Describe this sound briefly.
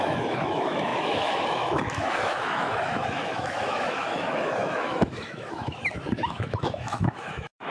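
Fast stream water rushing over rocks, a steady noise.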